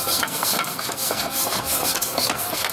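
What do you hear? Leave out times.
Flywheel-driven mechanical power hammer pounding a red-hot steel block in rapid, repeated blows, with a steady machine hum underneath.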